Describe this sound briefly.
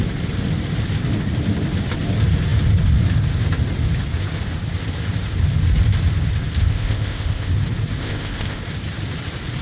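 Distant thunder rolling in a deep low rumble over steady light rain after a thunderstorm.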